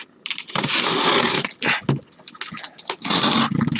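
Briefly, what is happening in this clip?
Packaging of a sealed case of trading-card boxes being ripped open: irregular scraping and tearing with scattered clicks and knocks.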